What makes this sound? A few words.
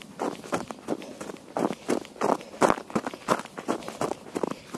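footsteps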